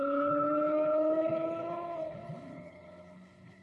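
Several long tones sounding together and sliding slowly upward in pitch. They swell about a second in, then fade away over the last two seconds.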